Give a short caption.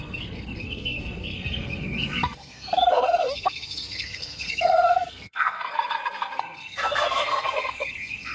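Domestic turkeys gobbling.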